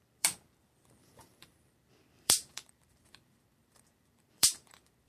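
Piezoelectric barbecue igniter clicked repeatedly: four sharp snaps, the first three about two seconds apart, as its spark is put to a circline fluorescent lamp to make the tube strike.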